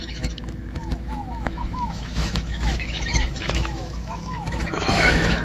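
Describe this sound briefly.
Birds calling in short, repeated chirps from the trees along the riverbank, over low rumbles at times.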